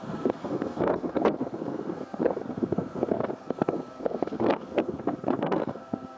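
Wind buffeting the microphone in irregular gusts, over a faint steady hum.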